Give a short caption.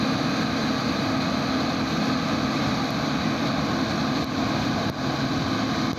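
New Holland 8070 combine harvester running steadily while harvesting rice.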